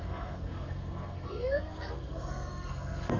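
A single sharp firework bang about three seconds in, over the chatter of a street crowd.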